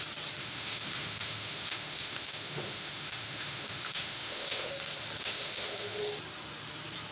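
Chopped onion, ginger-garlic paste and spices frying gently in mustard oil in a metal kadai while being stirred with a spatula, as the tempering is browned. A low, steady sizzle with scattered sharp clicks about every half second to a second.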